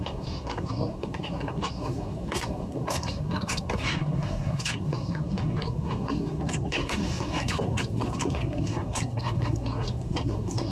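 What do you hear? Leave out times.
A person chewing and eating pad thai noodles, faint wet chewing with many small scattered smacks and clicks.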